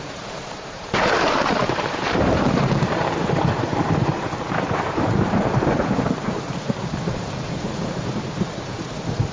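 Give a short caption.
Thunderstorm.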